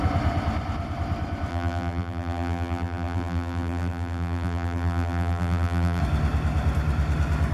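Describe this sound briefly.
Diesel road-switcher locomotive's engine running close by, a loud steady rumble with a fast even beat.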